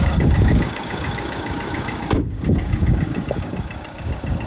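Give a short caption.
Vauxhall Corsa van engine idling steadily, heard close up under the open bonnet.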